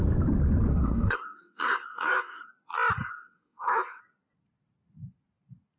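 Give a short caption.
Rook cawing.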